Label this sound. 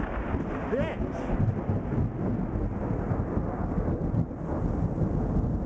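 thunder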